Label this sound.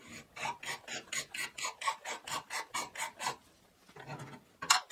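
hand tool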